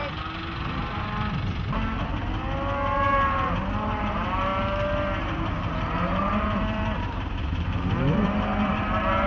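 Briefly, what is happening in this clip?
Cattle mooing, many calls overlapping one another.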